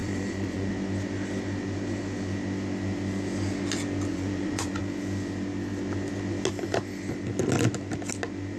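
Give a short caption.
Steady low hum of a running appliance motor.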